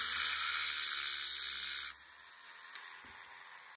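Handheld rotary tool with a small grinding stone grinding a shell in a dish of water: a loud, harsh hiss over a low motor hum, which stops about two seconds in.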